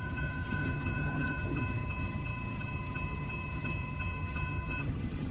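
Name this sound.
crossing bell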